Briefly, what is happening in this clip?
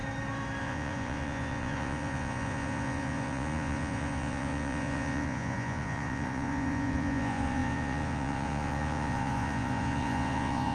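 Cat diesel engine of a Freightliner M2 running steadily, powering the hydraulics of a Stellar crane and Tireman tire manipulator as the boom moves.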